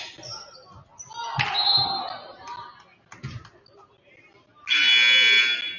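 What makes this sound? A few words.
scoreboard horn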